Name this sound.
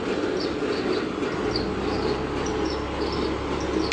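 hum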